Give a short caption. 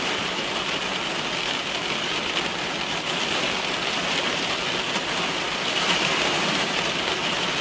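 Rain drumming on a car's roof and windshield, heard from inside the cabin: a dense, steady patter that swells slightly a few times.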